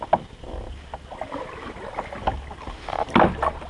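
Knocks and clatter from handling on a plastic fishing kayak, as the angler handles a freshly caught fish and gear on board. Scattered light clicks, with one loud sharp knock a little over three seconds in and another near the end.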